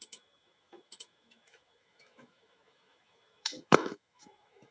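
Scattered soft clicks, typical of a computer mouse, over a faint steady high whine. A short louder noise comes just before four seconds in.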